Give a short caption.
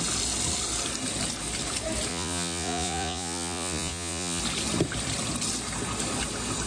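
Kitchen faucet running steadily into a stainless-steel sink while hands are washed under the stream, with a couple of small knocks.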